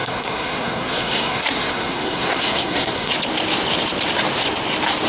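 Footsteps on a stony seaside path: irregular small clicks and taps over a steady hiss, with one sharper click about one and a half seconds in.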